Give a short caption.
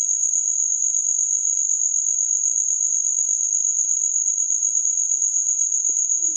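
Cricket chirping.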